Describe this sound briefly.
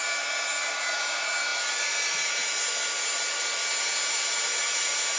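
Craft heat gun blowing steadily, its fan motor adding a steady whine of several fixed tones.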